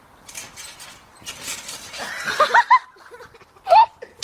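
A person's voice in short, high, rising laughing squeals, then a loud rising cry about four seconds in, with a few sharp clicks between.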